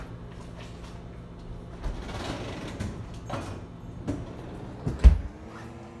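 Scattered light knocks and a short rustle, with one sharp thump a little over halfway through; just after it a steady low hum starts and holds.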